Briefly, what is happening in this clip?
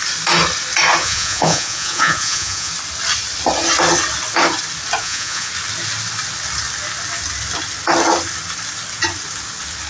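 Stainless steel spatula scraping and knocking against a black kadai as a bottle gourd and potato curry is stirred, over a faint steady sizzle of the curry frying.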